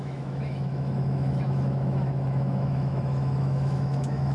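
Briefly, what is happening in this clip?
Car engine and road noise heard from inside a moving car's cabin.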